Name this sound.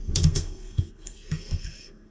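computer keyboard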